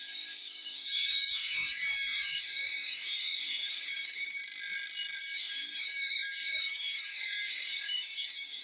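Power grinder's abrasive disc grinding the steel edge of a long bolo knife being sharpened: a continuous high-pitched grinding whine.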